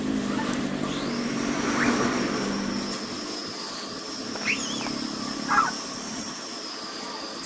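Steady high-pitched whine that sets in about half a second in, over a low hum that fades away, with two short chirps in the middle. The soft scratching of a coloured pencil on paper may be mixed in.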